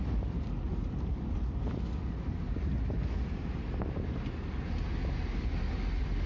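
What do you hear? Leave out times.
Steady road and engine noise heard from inside a moving vehicle: a deep, even rumble with wind noise over it.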